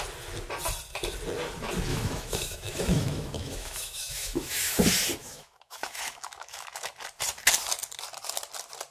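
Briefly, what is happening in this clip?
Hands working laminated dough and a butter sheet on a floured silicone mat: rubbing, soft crinkly scraping and peeling as the dough is lifted over a rolling pin and folded.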